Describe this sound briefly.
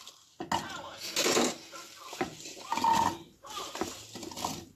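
Chunks of raw apple being pushed off a wooden chopping board with a knife and tumbling into a saucepan: a run of irregular clatters and knocks, with the knife scraping across the board.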